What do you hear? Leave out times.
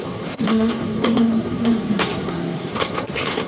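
Scissors snipping through construction paper.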